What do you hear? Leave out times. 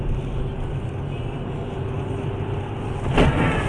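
Dash-cam audio of a car on the road.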